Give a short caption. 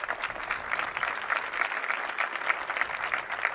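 Audience applauding: many people clapping at once, starting suddenly and keeping up a steady rattle of claps.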